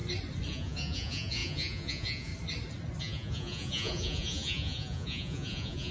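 Swiftlet lure call played through speakers: a rapid, repeating twitter of high chirps, several a second, over a steady low rumble.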